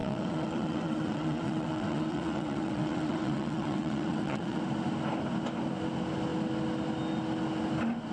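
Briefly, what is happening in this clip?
Kubota SVL75-2 compact track loader's 74.3 hp Kubota diesel engine running at a steady pitch while the machine drives and turns on its rubber tracks.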